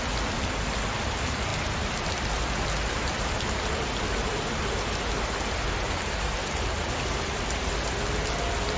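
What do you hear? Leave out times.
Steady rain falling against a window pane: an even, unbroken hiss with a low rumble underneath.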